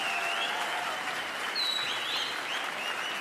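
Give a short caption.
A large audience applauding.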